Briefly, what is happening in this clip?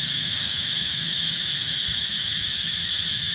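Steady insect chorus in the forest, a constant shrill drone that does not change.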